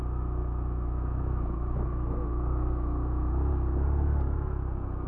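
Yamaha YBR 125G motorcycle's single-cylinder four-stroke engine running steadily as the bike is ridden, a low continuous rumble.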